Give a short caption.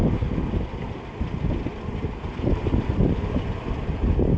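The 5.7 L V8 of a 1997 Chevrolet Cheyenne pickup idling with the hood up, with gusts of wind buffeting the microphone.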